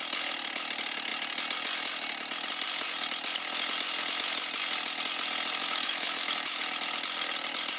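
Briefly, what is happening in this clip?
Stihl 880 chainsaw's large two-stroke engine idling steadily.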